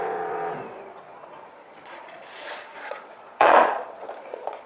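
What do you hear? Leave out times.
Unboxing handling noise: rustling and light clicks as a nylon knife sheath and a cardboard box with a foam insert are handled.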